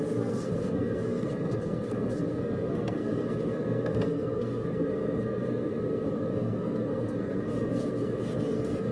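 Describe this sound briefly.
Pad Thai sauce simmering in a frying pan and being stirred with a wooden spoon, with light scrapes and taps of the spoon against the pan over a steady hum.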